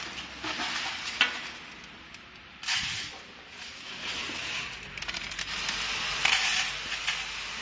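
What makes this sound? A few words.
color sorter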